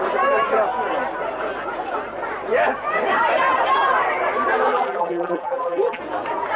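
Overlapping chatter of rugby spectators and players, several voices talking and calling out at once at a steady level.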